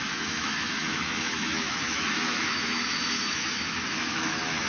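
Helicopter running steadily, its engine and rotor making a constant, unchanging noise.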